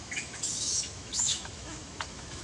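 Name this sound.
macaque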